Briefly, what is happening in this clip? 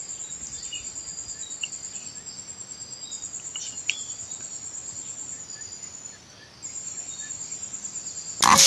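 Two rifle shots, each a single sharp crack.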